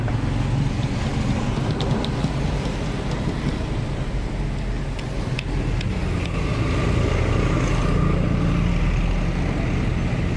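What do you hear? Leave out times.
Steady road traffic: motor vehicles running and passing, swelling and fading, with a few sharp clicks.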